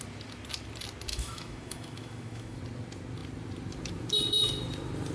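Light metallic clicks and clinks of a tubular spark plug socket wrench being fitted over the spark plug in a Yamaha Sirius motorcycle's cylinder head, with a sharp click at the start and a brief high ring about four seconds in.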